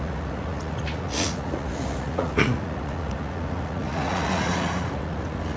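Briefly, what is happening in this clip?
A plastic cup and a ceramic bowl handled on a wooden table.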